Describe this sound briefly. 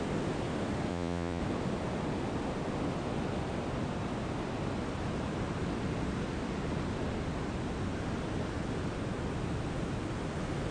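Steady rushing noise of surf breaking on a sandy beach, mixed with falling rain.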